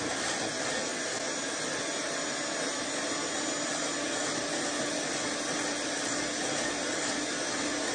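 Electric hand mixer running steadily with a constant motor hum, its wire beaters whipping egg whites and sugar toward stiff peaks in a ceramic bowl.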